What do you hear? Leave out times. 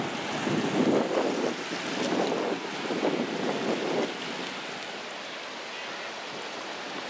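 Ocean surf breaking and washing up over the sand at the shoreline, with waves hissing in again and again.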